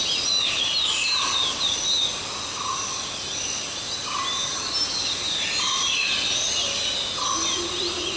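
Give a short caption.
Forest ambience: many birds chirping and trilling, over a steady high insect drone.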